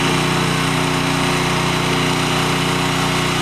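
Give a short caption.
An engine running steadily, giving a constant unchanging drone.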